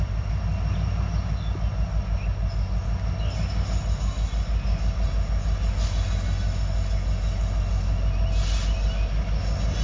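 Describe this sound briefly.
A train's locomotive approaching head-on with a steady deep rumble and a high, steady whine.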